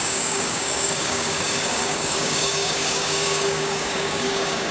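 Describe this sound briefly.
Flåm Railway passenger train rolling along the platform.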